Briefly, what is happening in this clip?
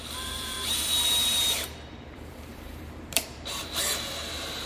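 Cordless drill driving 3- to 4-inch screws into stacked 2x10 wood boards, in several separate runs.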